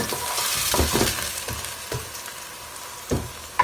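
Grated onion and green chilies sizzling in hot oil in a stainless steel pan, stirred with a metal spoon that scrapes and clicks against the pan. The sizzle grows quieter through the second half.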